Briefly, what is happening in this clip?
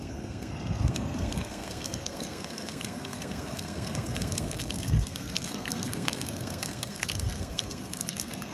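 Wind buffeting the microphone as a loud, even rushing noise.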